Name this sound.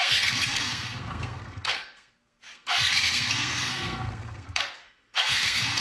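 scooter engine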